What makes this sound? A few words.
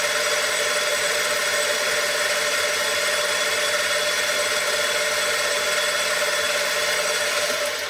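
lathe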